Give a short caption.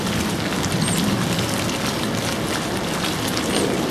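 Pileated woodpecker pecking at tree bark: faint, irregular taps over a steady low rushing background noise, with a few brief, high chirps scattered through.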